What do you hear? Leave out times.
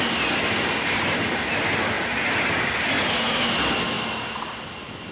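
IC2 double-deck InterCity train with a class 146 electric locomotive passing close at speed.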